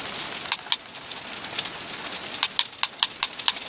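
Button presses on a handheld MS309 OBD2 code reader: two quick ticks, then after a pause a run of six ticks, about five a second, as its menu is scrolled.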